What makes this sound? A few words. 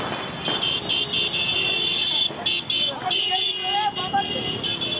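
motorcycle horn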